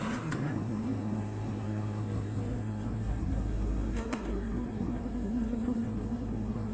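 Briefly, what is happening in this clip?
JCB excavator's diesel engine running steadily as the hydraulic arm works the bucket through wet soil.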